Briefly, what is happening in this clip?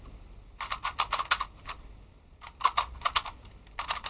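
A 3x3 puzzle cube being turned quickly during a solve.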